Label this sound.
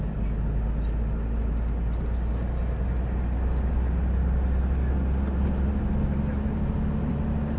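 vehicle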